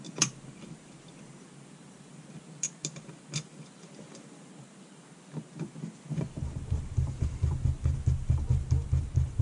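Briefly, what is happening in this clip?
Small metal parts of an ATV carburetor clicking and tapping as its vacuum-chamber top cover and screws are handled and fitted.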